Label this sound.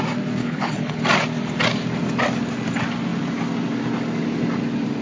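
horse hooves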